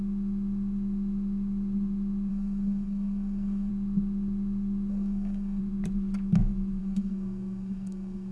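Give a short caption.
A steady low hum with a fainter higher overtone, broken by a few faint clicks.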